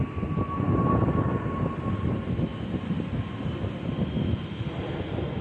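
Jet noise from a twin-engine Airbus A321 airliner flying overhead: a steady rumble with a thin whine on top that fades out about halfway through.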